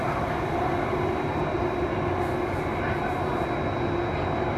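Singapore MRT Circle Line train running through an underground tunnel, heard from inside the carriage: a steady rumble and hiss of the train in motion, with a faint steady tone over it.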